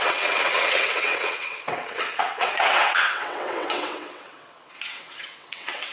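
Roller blind being raised by its side chain, a rustling rattle lasting about two seconds. Then a single sharp knock just before three seconds in as the glass sliding door is opened, and a few faint ticks after.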